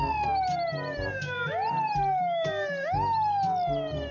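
Fire engine siren wailing in a repeating pattern: each cycle rises quickly in pitch and then falls slowly, about once every second and a half.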